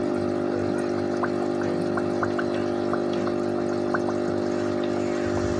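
Aquarium water pump humming steadily, with water trickling and small scattered drip-like ticks.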